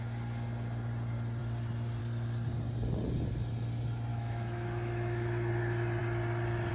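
Outboard motor running steadily at speed with a boat underway, a constant low hum with overtones. A brief rush of noise comes about three seconds in.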